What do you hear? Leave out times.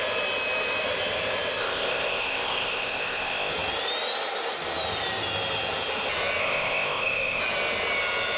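Handheld power tools, an electric hand planer and an angle grinder, running continuously with a high motor whine as they cut down a laminated white cedar propeller blank.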